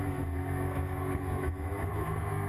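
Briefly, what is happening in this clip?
Sea-Doo GTX personal watercraft engine running steadily while cruising, its note shifting slightly in pitch a few times as the throttle changes.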